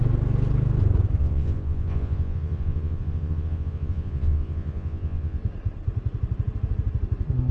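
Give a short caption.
Motor scooter's small engine running as it is ridden slowly, its note stepping up and down with the throttle.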